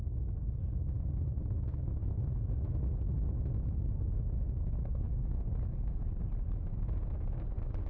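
Space Shuttle Discovery's solid rocket boosters and main engines during ascent: a loud, steady, deep rumbling roar shot through with crackling.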